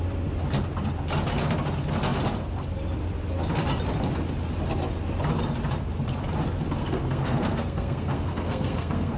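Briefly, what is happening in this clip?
Kobelco hydraulic excavator's diesel engine running steadily under load while its bucket digs, with many short knocks and scrapes of steel on rock and stones clattering throughout.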